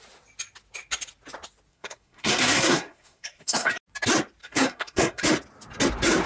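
Pneumatic impact wrench run in a string of short bursts of varying length, undoing the clutch pressure plate bolts on an engine's flywheel.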